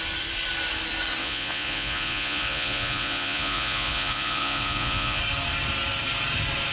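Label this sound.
machine drone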